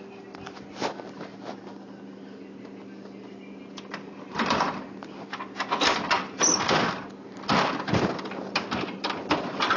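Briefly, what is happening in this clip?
A door being opened and handled.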